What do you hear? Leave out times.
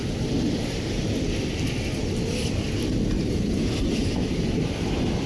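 Rain storm: rain falling on wet pavement, with a continuous low rumble underneath.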